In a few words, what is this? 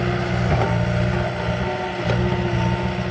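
skid steer engine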